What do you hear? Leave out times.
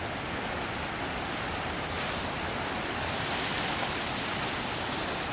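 Flood-swollen river rushing in standing waves under a road bridge: a loud, steady wash of fast-moving water.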